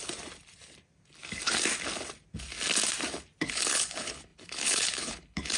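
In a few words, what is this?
slime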